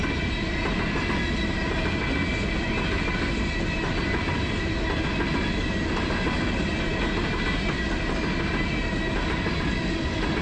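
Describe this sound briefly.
Empty ore cars of a freight train rolling past: a steady rumble of steel wheels on rail with a faint, regular clickety-clack.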